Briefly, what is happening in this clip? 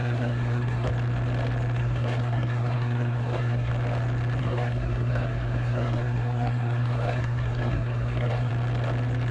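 Metal lathe running with its four-jaw chuck spinning while a large twist drill in the tailstock feeds into the workpiece. The motor gives a loud, steady hum, with a faint, even pulsing above it.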